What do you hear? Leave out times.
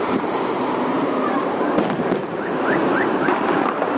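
Fireworks going off at a distance: scattered sharp bangs and pops over a steady hiss of city traffic.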